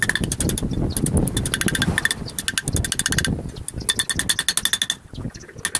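Rapid light hammer taps on metal, about a dozen a second, in several short bursts with brief pauses, each tap ringing.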